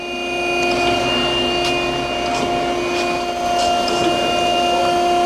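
Okamoto ACC-1224DX surface grinder running: a steady motor hum with a high whine that grows a little during the first second, with a few faint clicks.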